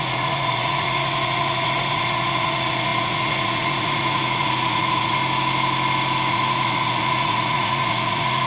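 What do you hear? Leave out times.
Electric motor running steadily under load, drawing about 690 watts as it spins a wooden disc of twelve magnets inside a copper tube coil: a constant hum with a steady whine over it.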